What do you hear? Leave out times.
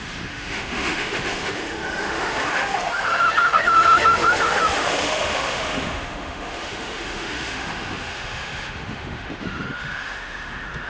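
Sodi RT8 rental go-kart four-stroke engines buzzing as karts lap the track, the pitch rising and falling with throttle.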